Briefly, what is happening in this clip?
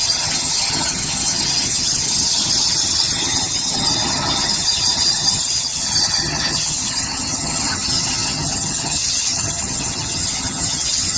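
Eurocopter EC135 air-ambulance helicopter's twin turbine engines running steadily on the ground, a loud, even turbine hiss and whine.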